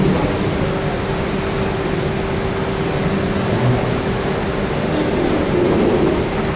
neoscenes: Auckland Intl Airport main terminal